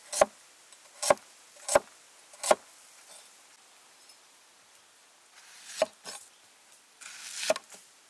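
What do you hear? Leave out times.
A heavy cleaver chopping on a wooden chopping block, slicing carrot into rounds.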